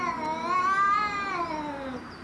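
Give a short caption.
Cats in a territorial face-off, yowling.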